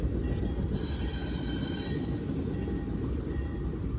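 A train running on the rails: a steady low rumble with a faint high-pitched wheel squeal over it.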